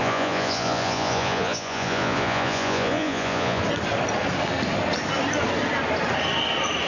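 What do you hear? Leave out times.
Basketball bouncing on a hardwood gym floor with short, irregular knocks as players dribble and pass. Underneath is a steady babble of many voices echoing in a large gymnasium.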